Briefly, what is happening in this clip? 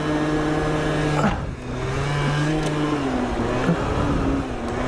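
MBK Booster's 50cc two-stroke scooter engine running under way.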